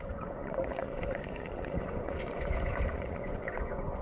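Creek water sloshing and splashing close to the microphone, with many small splashes, over a low rumble of wind on the microphone.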